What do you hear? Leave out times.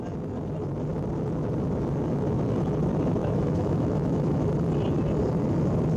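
Cabin noise inside an Airbus A320 in flight.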